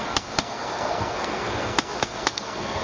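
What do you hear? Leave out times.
Sharp metal clicks of a car key being worked in a door lock, about five in two small clusters, over a steady rushing background noise; the key is failing to open the door.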